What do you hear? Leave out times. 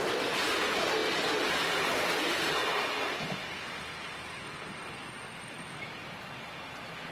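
Regional passenger train passing close by at speed.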